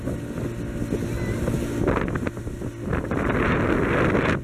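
Small skiff's outboard motor running at speed, with wind blowing across the microphone; the wind hiss grows stronger about three seconds in.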